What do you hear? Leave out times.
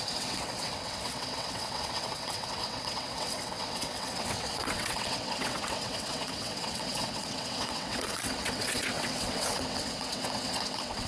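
Thin Bible pages being handled and turned by hand.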